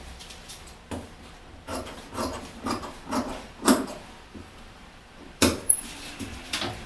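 Large tailor's shears snipping through shirt fabric on a cutting table: a run of uneven snips, the loudest about four seconds in, then a few sharper clicks of the blades.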